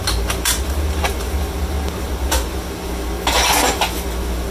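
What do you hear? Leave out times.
Clicks and taps from handling an IBM ThinkPad X40's plastic case while its keyboard screws are taken out and the laptop is turned over and opened.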